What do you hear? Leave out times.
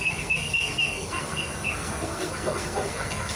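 Outdoor wildlife chirping.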